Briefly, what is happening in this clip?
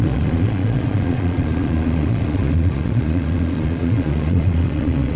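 Taipei Metro steel-wheel heavy-rail train heard from inside the car as it runs along a station platform: a steady low rumble with a faint steady hum.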